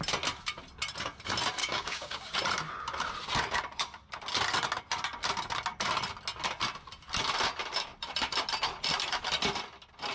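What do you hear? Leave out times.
Rapid, irregular metallic clinking and rattling of a worker climbing down an aluminium ladder, with boots and gear knocking on the rungs.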